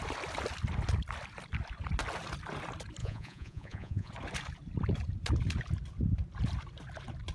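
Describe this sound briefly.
Water sloshing and splashing as people wade and grope in shallow muddy water.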